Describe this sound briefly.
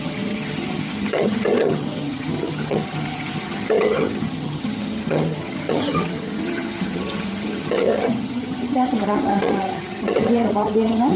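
Whole shrimp frying and sizzling in oil in a metal wok, stirred and tossed with a metal spatula that clinks and scrapes against the pan again and again.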